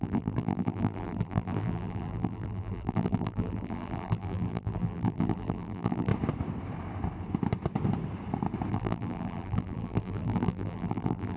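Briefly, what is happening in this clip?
Aerial firework shells bursting in rapid succession.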